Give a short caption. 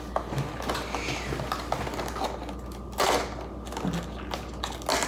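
Toy packaging crinkling as it is handled and opened.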